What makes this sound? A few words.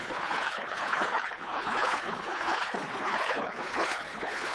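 water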